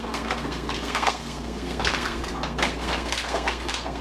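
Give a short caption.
Plastic wrapper of a frozen, individually wrapped tilapia fillet crinkling and crackling in an irregular run as it is cut open with scissors and handled.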